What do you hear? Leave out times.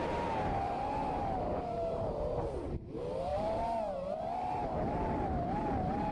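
FPV quadcopter's electric motors and propellers whining, recorded by the onboard camera, the pitch constantly rising and falling with the throttle over a rush of air noise.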